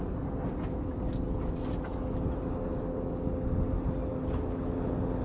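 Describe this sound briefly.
Steady low engine drone, with wind buffeting the microphone.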